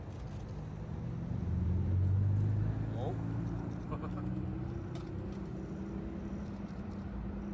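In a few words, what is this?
car engine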